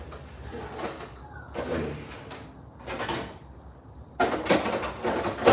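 Hard plastic RC monster-truck body shells being lifted off and set down onto chassis: light scrapes and knocks, then a louder run of plastic knocking and scraping from about four seconds in.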